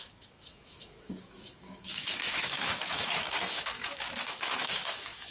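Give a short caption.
A large sheet of paper rustling and crackling as it is handled and lifted.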